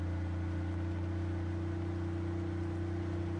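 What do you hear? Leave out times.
1975 Jeep CJ5's engine running steadily as it drives slowly along a gravel trail.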